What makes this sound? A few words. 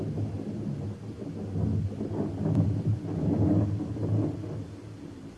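rumble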